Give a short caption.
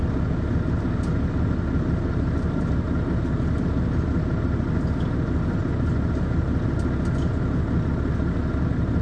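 Caterpillar C13 ACERT diesel engine of an MCI D4500CL coach running steadily, heard from on board the bus, with no revving or shifts.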